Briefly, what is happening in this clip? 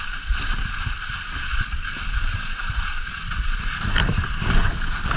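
Skis sliding over groomed, packed snow in a steady hiss.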